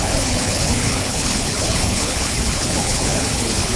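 Steady background hiss with a low hum underneath, even throughout, with no distinct events.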